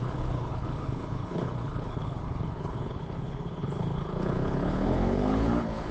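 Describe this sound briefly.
Single-cylinder engine of a KTM RC 200 sport motorcycle running under way, its pitch rising and falling with the throttle.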